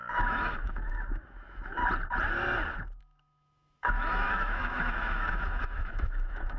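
Vaterra Twin Hammers RC rock racer under throttle, its electric motor drivetrain whining and its tyres churning through loose dirt, heard from a camera mounted on the truck. The sound comes in two long stretches: it stops short about three seconds in, drops to near silence, and starts again abruptly about a second later before dying away at the end.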